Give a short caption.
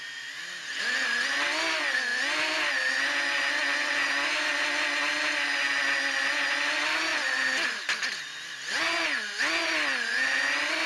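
Cobra 2206 2100KV brushless motors spinning 5045 propellers on a 220-size FPV racing quadcopter in flight, a buzzing whine whose pitch wavers up and down constantly with throttle.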